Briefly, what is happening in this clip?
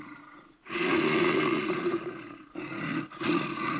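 Brown bear roaring.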